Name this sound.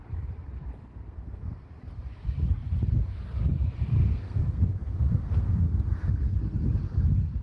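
wind noise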